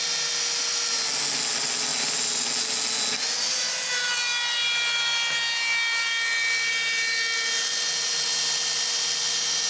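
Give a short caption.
Electric power tool motor running steadily with a high whine.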